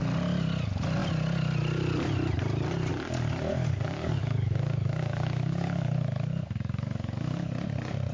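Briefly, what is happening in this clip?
Enduro dirt bike engines revving and pulling hard on an off-road trail, the pitch rising and falling with the throttle.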